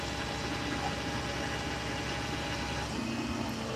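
Flatbed tow truck's engine idling steadily, with a low even hum; about two and a half seconds in, a new steady tone joins it.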